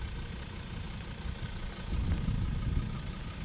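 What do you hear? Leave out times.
Four-wheel-drive vehicle's engine running steadily at low revs.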